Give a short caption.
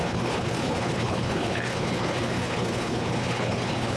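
Steady low hum of laboratory room noise, with a few sharp, light clicks of plastic labware being handled during pipetting.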